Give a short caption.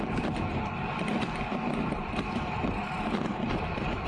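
Wind rushing over a bike-mounted action camera's microphone while riding a road bike at about 35 km/h, with the tyres rolling on asphalt. It is a steady noise, heaviest in the low end.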